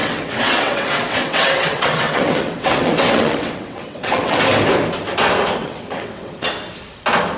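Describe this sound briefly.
Flat sheet-steel panels clanging, scraping and rattling as they are handled and knocked against a pickup truck's steel cab, with many sharp knocks.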